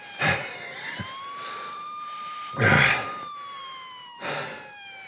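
Police siren wailing, its pitch holding, sliding slowly down and sweeping quickly back up about twice. Over it, a man coughs harshly three times, loudest about two and a half seconds in.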